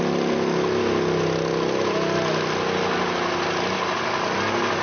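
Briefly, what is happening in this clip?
Diesel engines of approaching trucks running steadily.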